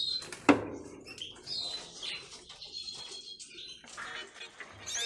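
Caged canaries and finches giving short, high chirps, with a single sharp knock about half a second in.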